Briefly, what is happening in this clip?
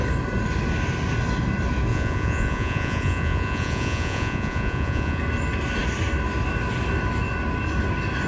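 Loaded covered hopper cars of a grain train rolling through a grade crossing: a steady rumble of wheels on rail with scattered clicks and squeals. Over it the crossing's warning bells ring as steady high tones.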